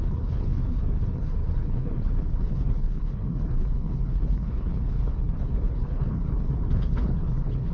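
Steady low rumble of a Suzuki Ertiga's engine and tyres heard from inside the cabin as it drives along.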